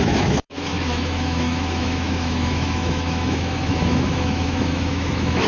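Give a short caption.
JCB JS215 tracked excavator working: its diesel engine runs with a steady low hum while the bucket clatters and scrapes in rocky soil now and then.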